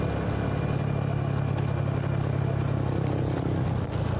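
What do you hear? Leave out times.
Motorcycle engine running steadily while riding, over a constant rush of wind and road noise.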